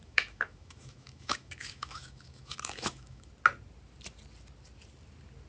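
Glossy glitter slime being pressed and pulled by hand, giving a scattered run of sharp, sticky pops and crackles; the loudest pop comes a little after three seconds in.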